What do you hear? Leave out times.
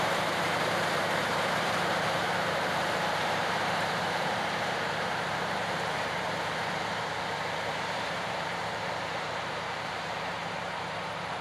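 New Holland TC56 combine harvester running while it harvests wheat, a steady engine and threshing din that fades gradually as the machine moves away.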